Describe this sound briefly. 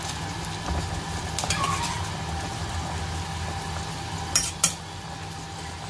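Water at a rolling boil in a stainless steel pot, bubbling steadily.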